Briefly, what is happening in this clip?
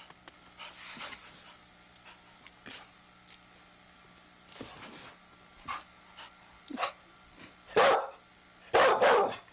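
A young soft-coated wheaten terrier barking.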